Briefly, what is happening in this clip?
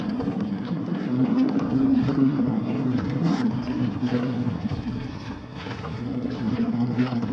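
Traffic crossing a steel-grid drawbridge deck overhead.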